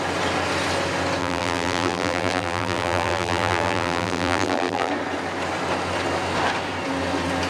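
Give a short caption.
Hitachi Zaxis 470 excavator's Isuzu diesel engine running under load, its pitch shifting as the hydraulics swing the boom and work the demolition grab.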